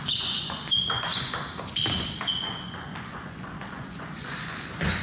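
Table tennis ball in a short rally, clicking off the bats and the table: about seven sharp, ringing pings over roughly two and a half seconds. The rally stops, and a single dull thump follows near the end.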